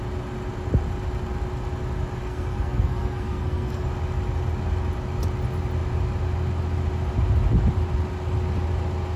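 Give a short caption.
Steady low engine rumble with a constant faint hum, and wind buffeting the microphone in uneven swells.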